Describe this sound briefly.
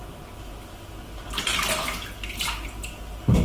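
Peeled potatoes being rinsed and handled in water in a kitchen sink.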